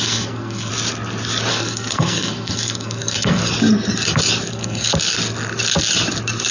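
Chef's knife chopping fresh parsley on an end-grain wooden cutting board: sharp knocks of the blade on the wood about once a second, with crisp crunching of the stems growing busier in the second half.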